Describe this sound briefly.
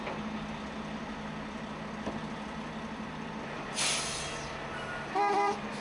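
Hydraulic rescue tool working on a car door: its power unit hums steadily under many sharp cracks and pops as the door gives way.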